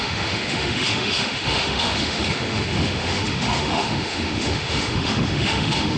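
A long rake of BCNHL covered goods wagons rolling past: a steady rumble of steel wheels on rail, with sharp wheel clicks and clatter coming irregularly, about one or two a second.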